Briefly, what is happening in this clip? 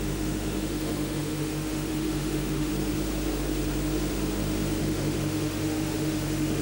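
Steady electrical hum over an even hiss, with a faint regular pulsing in the hum: the background noise of an old film soundtrack. No explosions or gunfire are heard.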